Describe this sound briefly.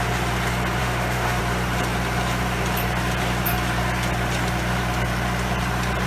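Antonio Carraro TRX 9900 tractor's diesel engine running steadily while its rear rotary tiller churns through greenhouse soil.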